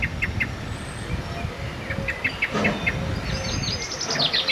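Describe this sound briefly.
Small birds singing.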